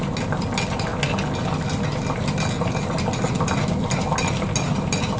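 Metal teaspoon stirring a powdered milk drink in a ceramic mug, clinking against the inside of the mug about two or three times a second.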